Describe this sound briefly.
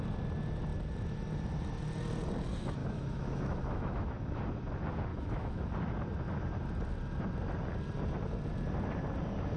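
Motorcycle engine running while riding.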